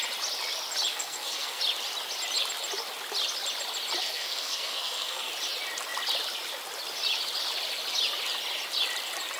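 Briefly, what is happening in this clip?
A stream running over rocks in a steady rush, with small birds chirping busily throughout and an occasional higher call.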